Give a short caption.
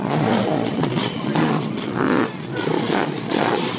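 Enduro dirt-bike engines revving, with the revs rising and falling repeatedly as riders work the bikes over large logs, mixed with steady crowd chatter.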